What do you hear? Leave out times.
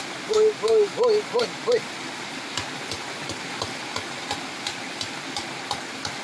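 Wooden stick beating a bundle of poison-vine bark against a stream rock.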